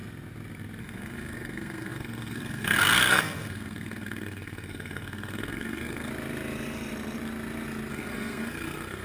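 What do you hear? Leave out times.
Can-Am Outlander ATV's V-twin engine running under load, its revs rising and falling as the rider accelerates and eases off over rough, muddy ground.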